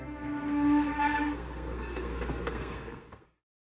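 Steam locomotive hauling passenger coaches past, its whistle sounding a steady chord for about the first second and a half over the train's running noise. The sound cuts off abruptly about three and a half seconds in.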